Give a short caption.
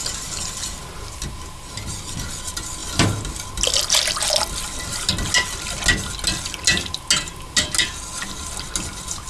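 Thin stream of water poured into a steel pot of hot browned roux while a wire whisk stirs it and clicks against the pot.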